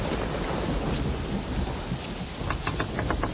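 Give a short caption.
Heavy rain falling with a deep, steady rumble of thunder in a storm.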